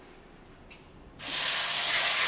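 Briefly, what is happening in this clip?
Plastic bagged-salad packaging crinkling and a plastic salad spinner being handled, with salad tipped from a bag into a bowl. After a short silence a kitchen faucet runs steadily into a bowl of lettuce.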